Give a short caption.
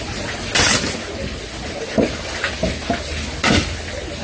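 Wood being sawn by hand.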